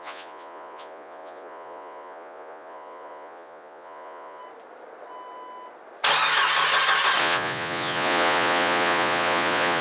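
A dashboard warning chime beeps about once a second, five times. About five and a half seconds in, the starter cranks the 1998 Jeep Wrangler TJ's 2.5-litre four-cylinder for about a second. The engine catches on this test start after the new throttle position sensor was fitted, and settles into a steady idle.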